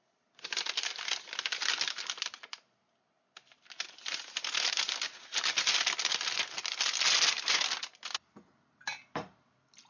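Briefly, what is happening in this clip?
Paper bag and plastic wrap crinkling as a bag of wrapped donuts is opened and a donut is unwrapped by hand.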